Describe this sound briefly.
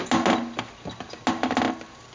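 A hand patting and squishing wet paper pulp against a plastic strainer lid to press the water out.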